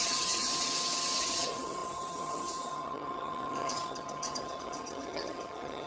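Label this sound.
forging hammer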